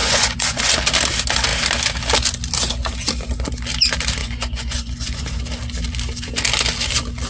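Paper and card rustling, with light taps and scrapes, as small cards and paper pieces are slid in and out of a journal page's pocket. A faint steady hum runs underneath.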